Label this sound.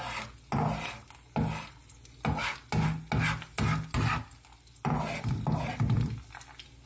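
spatula on pan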